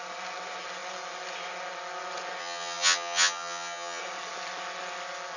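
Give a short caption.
Camera shutters clicking in quick runs of three to five shots, over a steady hum.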